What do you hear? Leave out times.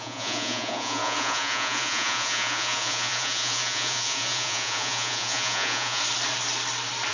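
Flushometer valve flushing a Kohler toilet bowl with a wall-back spud, tripped by foot.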